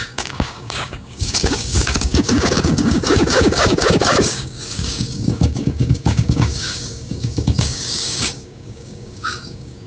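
Crinkling and rustling of a plastic playpen floor liner as a puppy shuffles and a hand rubs over it, with scattered sharp crackles, dying down about eight seconds in.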